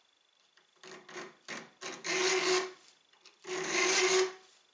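Hand file worked across a knife blade to cut decorative file-work (guillochage): a few short light strokes, then two longer strokes about a second and a half apart.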